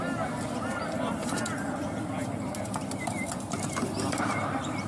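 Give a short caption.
Birds calling: a run of short arched chirps.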